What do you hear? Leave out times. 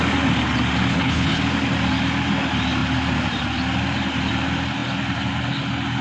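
Sonalika DI-50 RX tractor's diesel engine running steadily under load as it pulls a rotavator through a flooded rice paddy.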